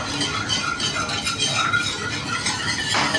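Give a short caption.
Utensil stirring a wet mixture of egg, oil and panela sugar in a glass bowl.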